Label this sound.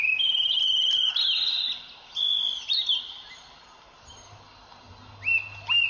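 cuckoo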